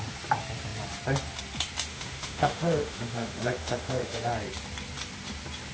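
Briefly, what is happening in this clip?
Diced onion and carrot sizzling steadily in a non-stick frying pan over a gas flame, with a wooden spatula stirring and scraping through them in many short clicks and scrapes.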